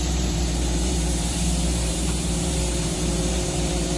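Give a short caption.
A concrete slipform paver running with a steady machinery hum and a held tone.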